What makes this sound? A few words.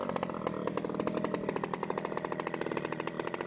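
chainsaw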